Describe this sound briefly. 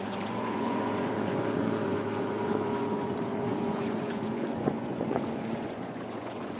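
Water rushing along the hull of a Lancer 25 sailboat under sail, with wind buffeting the microphone.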